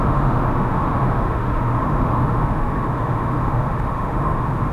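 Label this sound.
car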